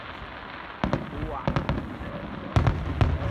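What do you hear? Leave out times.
Aerial fireworks display: shells bursting in an irregular string of sharp bangs and cracks.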